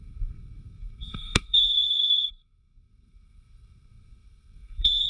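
A dog-training whistle is blown three times near the microphone: a short blast, a longer one about 1.5 s in, and another short blast near the end. A sharp click falls between the first two, and wind rumbles on the microphone throughout.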